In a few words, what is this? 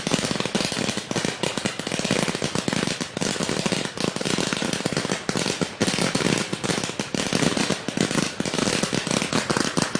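fireworks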